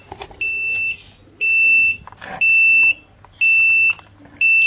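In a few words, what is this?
buzzer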